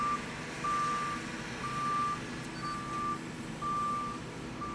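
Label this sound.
backup alarm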